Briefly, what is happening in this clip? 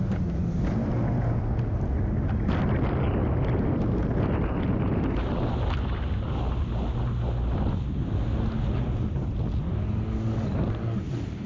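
Jet ski engine running at speed, with water spray and wind buffeting the microphone.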